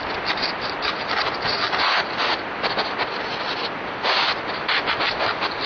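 A wild animal's fur brushing and scraping against the trail camera right at its microphone: irregular rustling scrapes and clicks, the loudest about four seconds in.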